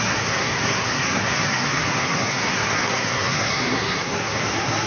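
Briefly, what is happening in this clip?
Argon (TIG) welding arc on mild steel pipe: a steady hiss with a low hum underneath.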